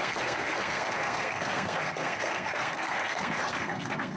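A classroom full of schoolchildren applauding: many hands clapping at once, dense and steady, thinning out near the end.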